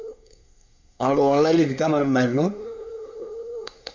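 Ringback tone of an outgoing Botim video call from the phone's speaker: a steady tone of several pitches. It stops shortly after the start, sounds again for about a second near the end, and cuts off with a click as the call is answered.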